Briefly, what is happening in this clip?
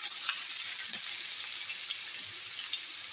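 Chopped onion frying in hot oil in a frying pan: a steady, high sizzle with small crackles scattered through it.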